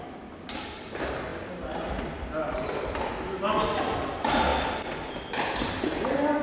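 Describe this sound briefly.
Badminton rally: repeated sharp strikes of rackets on a shuttlecock, with shoes squeaking on a wooden sports-hall floor, echoing in a large hall.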